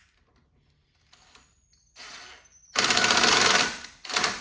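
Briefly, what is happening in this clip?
Ryobi cordless impact driver running in cover bolts on a Sea-Doo supercharger in short bursts of rapid hammering rattle.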